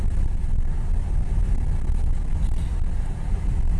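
Steady low rumble of a car driving at highway speed, heard from inside the cabin: engine, tyre and road noise.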